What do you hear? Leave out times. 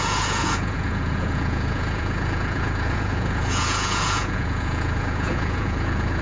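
Branson compact tractor's diesel engine running steadily as its rear backhoe digs frozen gravel.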